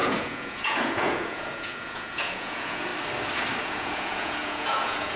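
Otis Gen2 lift: the two-speed sliding doors shut with a knock at the start and another just under a second in, then the car runs down quietly, a faint steady hiss with a few light ticks.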